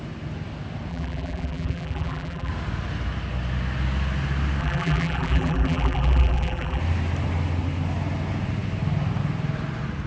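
Engine hum of a motor vehicle going past: a low drone that builds to its loudest a little past halfway, then fades away.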